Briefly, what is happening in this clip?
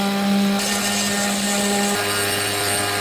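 500 W CNC spindle motor running with a steady whine while milling aluminium sheet at a shallow 0.1 mm depth of cut.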